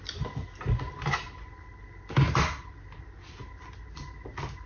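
Scattered knocks and clatters, with a sharp double knock about two and a half seconds in.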